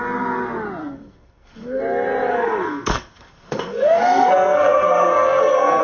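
Loud, drawn-out wailing cries, the pitch bending and arching, with a single sharp crack about three seconds in. From about four seconds in, several long, steady cries overlap.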